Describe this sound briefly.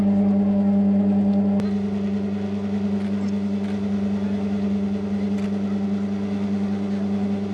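Electric dough-kneading machine running.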